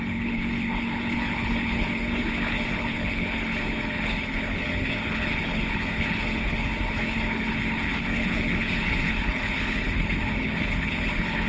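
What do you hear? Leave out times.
Can-Am quad bike engine running steadily under way on a grass track, with tyre and wind hiss.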